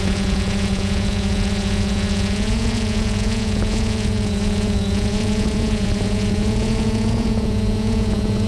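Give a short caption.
An engine running at a steady speed.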